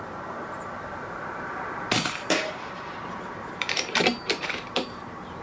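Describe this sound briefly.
Sharp mechanical clicks and clacks of an air rifle being handled.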